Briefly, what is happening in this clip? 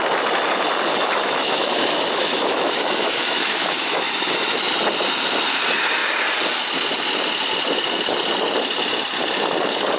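Motorcycle riding along a road: steady engine and road noise with wind rushing over the microphone.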